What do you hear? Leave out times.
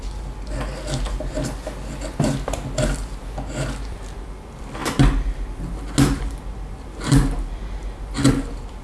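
Carving knife whittling a block of wood: scraping cuts with sharp clicks as each stroke finishes.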